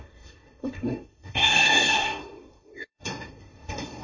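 A baby's high-pitched squeal: one call that rises and then falls in pitch, lasting under a second, about one and a half seconds in.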